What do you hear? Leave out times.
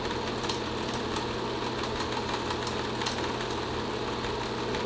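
Film projector running steadily: a continuous mechanical whir and hum, with a few faint ticks.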